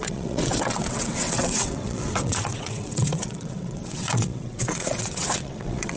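Car sun visor being handled: its protective plastic film crinkling and rustling, with clicks and knocks as the visor is pulled down and its vanity mirror cover opened and shut. A low steady hum runs underneath.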